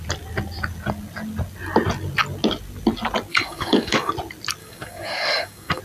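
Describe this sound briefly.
Close-miked chewing and mouth sounds of a person eating soupy instant noodles, with scattered sharp clicks of a wooden spoon and fork against the plate.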